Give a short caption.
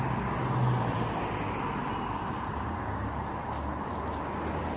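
Road traffic on a city street, a steady rumble of cars.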